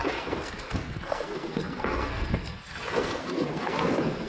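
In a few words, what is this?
kayak paddle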